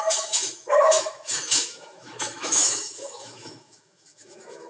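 A dog barking about three times in the first three seconds, over the hissing rustle of hands rubbing floured dough, then quieter.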